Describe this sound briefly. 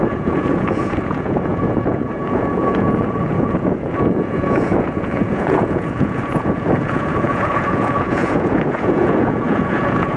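Wind buffeting the microphone of a rider's camera on a mountain bike, over the crunch and rattle of tyres on a gravel trail, with many small clicks and knocks as the bike rides over bumps. A thin steady whine runs through most of it.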